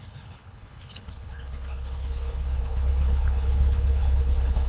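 Low engine rumble of a motor vehicle with a steady hum. It swells over the first few seconds and then holds loud and even.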